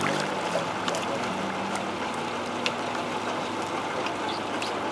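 Water splashing and sloshing as crocodiles snatch and thrash at bait dangled on a line, with scattered small clicks and taps.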